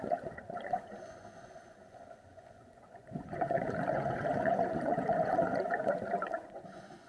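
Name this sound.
diver bubbles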